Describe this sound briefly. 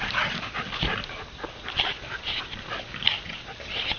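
Blue-nose American Bully dogs playing rough together, panting and scuffling, in louder bouts.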